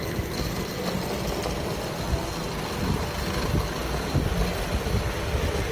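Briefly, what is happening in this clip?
Steady city street traffic noise with wind rushing over the microphone of a camera moving along the street.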